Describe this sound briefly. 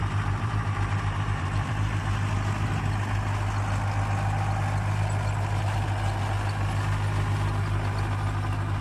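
Deutz-Fahr DX-series tractor's air-cooled diesel engine running steadily while pulling a rotary hay rake, with a deep, even pulse.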